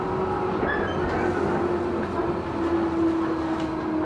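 Inside a Tobu 10030 series field-chopper electric train running between stations: a steady rumble with a motor and gear whine that rises slightly in pitch, and a few wheel clacks over rail joints.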